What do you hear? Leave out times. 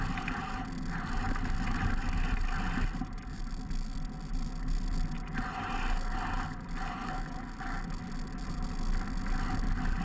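Mountain bike riding downhill on a snowy track, heard through a bike-mounted camera: a loud, continuous rushing and rumbling of wind on the microphone and the knobby tyres on the snow, rising and falling with the terrain.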